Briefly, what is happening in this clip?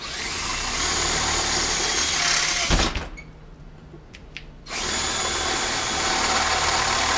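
Cordless drill boring holes into an aluminum storefront door frame. First comes a string of short trigger pulses.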